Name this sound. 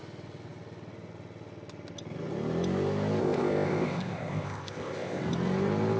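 scooter engine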